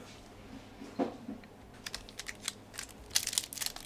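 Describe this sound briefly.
The wrapper of a Panini Chronicles soccer trading-card pack being torn open and crinkled by hand.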